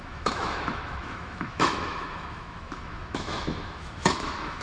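Tennis balls being struck and bouncing: several sharp knocks a second or so apart, each with a short echo off the hall. The loudest is a serve struck about four seconds in.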